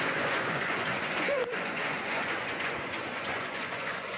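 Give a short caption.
Heavy hail falling with rain, a dense hiss of countless small hailstone impacts on concrete ground.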